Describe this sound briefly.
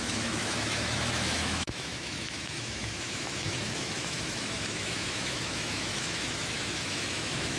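Hail mixed with rain falling on a street, a steady dense hiss of pellets striking pavement and parked cars.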